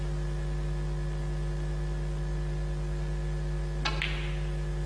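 Snooker cue tip striking the cue ball with a sharp click about four seconds in, then a second click about a second later as the cue ball hits a red, over a steady low electrical hum.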